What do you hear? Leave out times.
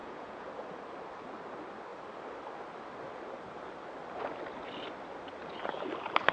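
Steady rush of a fast-flowing river current.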